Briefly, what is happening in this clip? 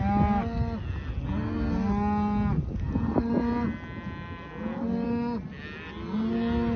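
A herd of cattle mooing and bawling over and over, the calls overlapping one another, some deep and some higher-pitched.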